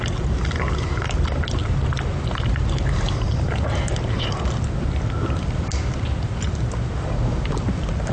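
A person biting and chewing a peeled banana: a run of small, wet mouth clicks and crackles, with one sharper click about five and a half seconds in.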